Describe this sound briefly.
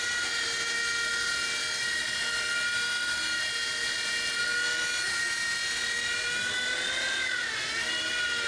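WLtoy V911 micro RC helicopter's small electric motor and rotor running with a high, steady whine, its pitch wavering slightly as the throttle changes.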